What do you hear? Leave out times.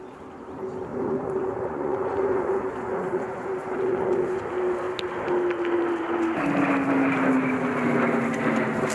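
An aircraft flying low overhead: its steady engine tone grows louder as it approaches.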